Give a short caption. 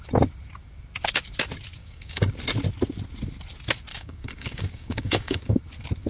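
Hands handling an FPV drone and its parts on a wooden table: many quick, irregular taps, clicks and rustles.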